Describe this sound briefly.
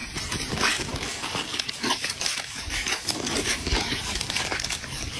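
Macaques crinkling and tearing plastic snack wrappers.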